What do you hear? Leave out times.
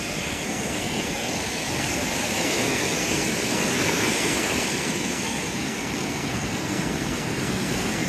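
Ocean surf breaking on a sandy beach.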